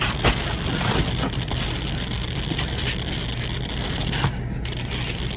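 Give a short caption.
A cat's paws scrabbling and scraping on a wooden parquet floor, with scattered sharp clicks, as it chases a laser dot.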